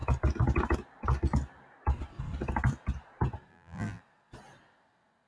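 Typing on a computer keyboard: quick runs of key clicks with short pauses, thinning out and stopping about four and a half seconds in.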